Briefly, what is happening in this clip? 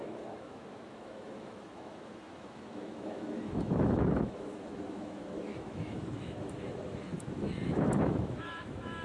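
Wind buffeting the camera microphone in gusts.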